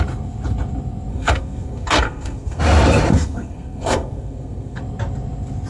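Kitchen clatter: cutlery rattled in a drawer as a utensil is pulled out, then a frying-pan lid handled and lifted off, giving a string of sharp knocks and clinks.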